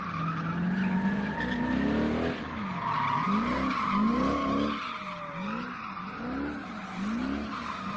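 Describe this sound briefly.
A car engine revving up and down again and again while the car spins donuts, its tyres squealing and skidding on the asphalt.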